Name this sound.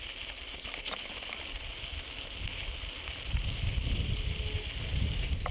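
mountain bike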